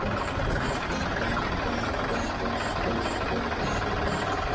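Diesel engines of two tractors, a Farmtrac 45 and a John Deere 5039D, running together while the John Deere pulls the Farmtrac and its cultivator out of the mud where it was stuck, with a brief louder surge about a second in.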